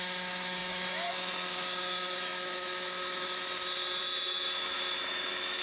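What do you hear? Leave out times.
Unmanned model helicopter's engine and rotor running steadily in flight: a constant drone at an unchanging pitch.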